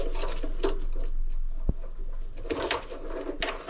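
Irregular light scraping and rubbing, a few strokes a second, with one sharp click about two seconds in.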